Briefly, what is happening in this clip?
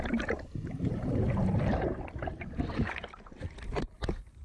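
Underwater bubbling and gurgling as air bubbles rise past a camera below the surface, over a steady low rumble, with scattered sharp knocks.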